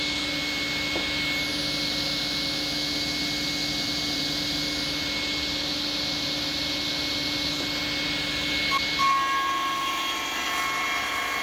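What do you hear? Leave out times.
Sliding table panel saw running with a steady whine.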